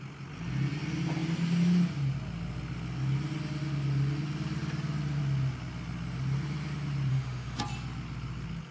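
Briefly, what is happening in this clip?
Pickup truck engine pulling a loaded boat trailer.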